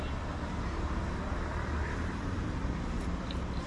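City street traffic noise: a steady low rumble of cars on the road alongside.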